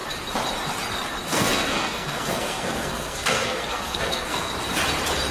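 Metal workshop ambience: a steady background machinery noise with a faint high whine, and two louder knocks about one and a half and three and a half seconds in.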